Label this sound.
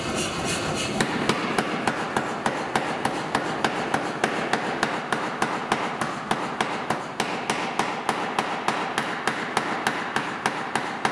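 power hammer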